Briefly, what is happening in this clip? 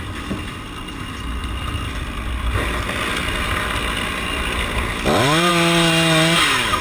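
Two-stroke Stihl chainsaw.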